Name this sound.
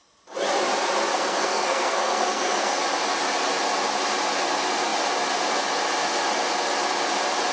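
hair dryer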